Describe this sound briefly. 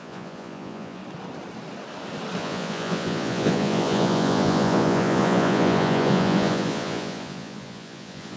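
Ocean surf.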